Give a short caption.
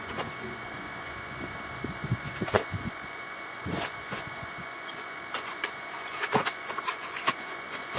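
Scattered clicks, clinks and knocks of hand tools and small parts being handled and put away into drawers and shelves, over a steady faint high whine.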